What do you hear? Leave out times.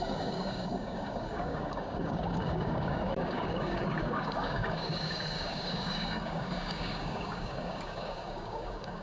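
Underwater sound of scuba divers' exhaled bubbles bubbling and gurgling.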